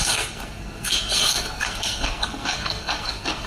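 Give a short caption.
Crisp crackling and snapping as the layers of a cooked bamboo shoot are peeled off by hand and the tender pieces are chewed, close up.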